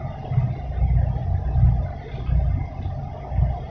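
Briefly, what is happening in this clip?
Wind buffeting the microphone in irregular low rumbles, over a steady distant hum.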